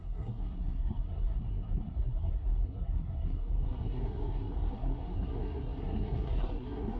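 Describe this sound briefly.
Traffic and road noise while driving.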